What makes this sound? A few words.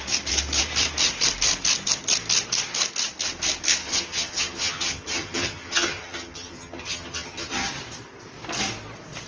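ratchet screwdriver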